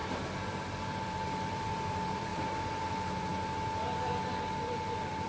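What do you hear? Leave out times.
Continuous namkeen fryer and extruder machine running: a steady motor and conveyor drone with a constant high whine over a low hum, and a few brief sharp clicks.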